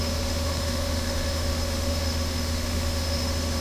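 Steady low electrical hum with a faint even hiss: the background noise of the recording, with no typing or clicks.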